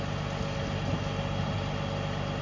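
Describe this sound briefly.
The Caterpillar 3406B inline-six diesel of a 1988 Freightliner FLC-64 crane truck running at a steady speed while the crane is worked.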